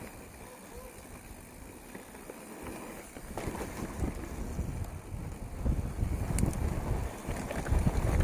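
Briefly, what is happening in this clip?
Hardtail mountain bike descending a dirt trail, heard from a camera mounted on the bike or rider: tyres rolling over loose dirt and rocks, the frame and parts rattling with sharp knocks over bumps, and wind rushing over the microphone.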